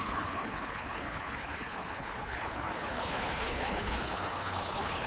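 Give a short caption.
Road traffic noise on a city street: a steady wash of tyre and engine noise from passing cars.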